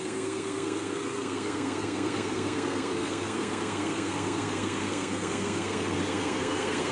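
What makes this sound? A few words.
truck engine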